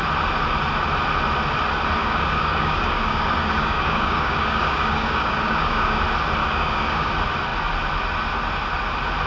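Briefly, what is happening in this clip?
Light aircraft's engine and propeller running steadily in flight, heard inside the cockpit as a loud, even drone with wind noise.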